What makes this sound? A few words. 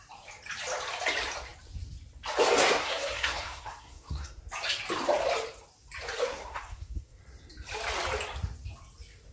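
wading footsteps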